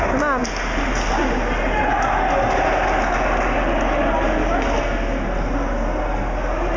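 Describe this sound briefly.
Ice hockey game sounds in a rink.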